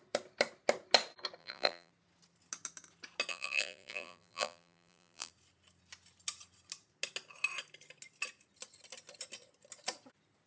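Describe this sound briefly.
Loose metal brake parts clinking and clattering as they are handled and fitted inside a Ford 4100 tractor's rear axle housing. The sound is sharp taps and short ringing rattles.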